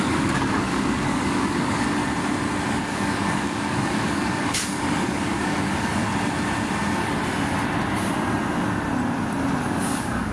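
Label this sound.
garbage truck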